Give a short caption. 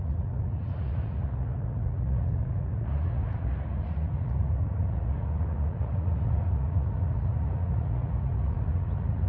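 Diesel locomotives of an approaching BNSF freight train running, a steady low rumble and engine drone that grows slowly louder.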